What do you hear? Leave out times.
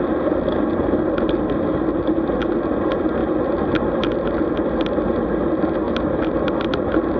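Steady wind and road noise of a road bicycle being ridden, dotted with frequent small clicks and rattles and a few sharper knocks.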